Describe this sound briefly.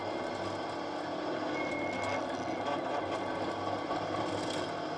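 Opel Astra OPC rally car at full stage pace, heard from inside the caged cabin: the engine revs hard up through the gears with quick shifts.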